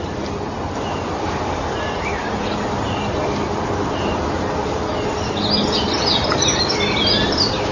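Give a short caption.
Small birds chirping and twittering in the background.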